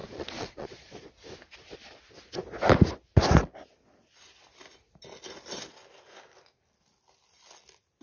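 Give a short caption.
Dry concrete mix scraped and scooped with a metal scoop and poured from a paper bag, crunching and rustling in irregular bursts.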